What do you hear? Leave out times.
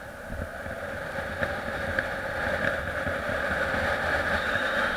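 Skis sliding fast over freshly groomed snow.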